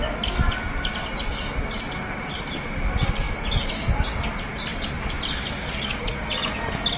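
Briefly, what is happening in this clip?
Budgies chirping: a busy, irregular run of short chirps and clicks, with a faint steady high tone beneath.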